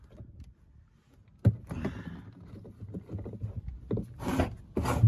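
Black plastic oil drain container being handled: a sharp knock about one and a half seconds in, then plastic rubbing and scraping as its screw cap is twisted.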